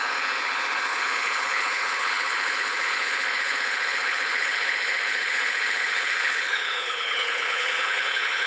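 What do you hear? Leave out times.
Radio-controlled Liebherr 741 crawler dozer model running, its drive whining.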